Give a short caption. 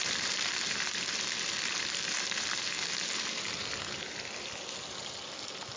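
Vegetables sizzling in a hot frying pan.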